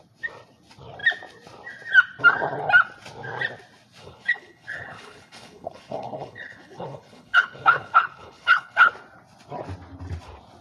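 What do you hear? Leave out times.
A pit bull-type dog hanging from a rope-hung tire on a spring pole, making short high whines in several clusters as it grips and tugs, with dry leaves rustling and crunching under its feet.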